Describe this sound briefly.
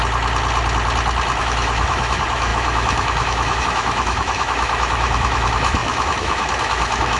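Farmall 560 Diesel tractor's four-cylinder diesel engine idling steadily.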